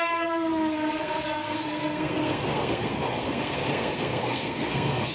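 An electric locomotive's horn sounds one long blast, its pitch sliding slightly down, as a passenger train rolls past. The horn stops a little under two and a half seconds in. The rumble of the coaches carries on, with the clatter of wheels over rail joints about twice a second.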